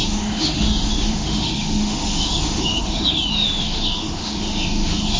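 A chorus of small birds chirping, with many short, quick high calls overlapping, over a steady low rumble and faint hum.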